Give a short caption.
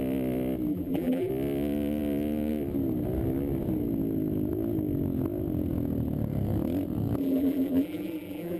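Race quad (ATV) engine heard from a camera mounted on it, running hard on a dirt track. The pitch climbs and drops over and over as the throttle is worked through turns and jumps.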